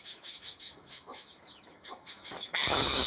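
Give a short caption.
Ring-necked parakeet chattering in quick high chirps.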